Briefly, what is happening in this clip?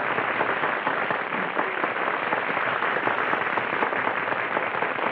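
Studio audience applauding steadily, a dense patter of many hands clapping, heard on a narrow-band 1940s radio broadcast recording.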